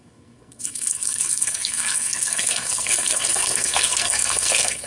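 A stream of water pouring and splashing into a pot of thick roux-based soup base, starting about a second in, running steadily for about four seconds and trailing off near the end.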